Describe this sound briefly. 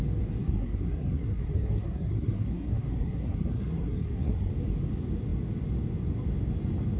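Steady cabin noise of an airliner descending on approach: a low rumble of jet engines and rushing air, with a thin steady hum running through it.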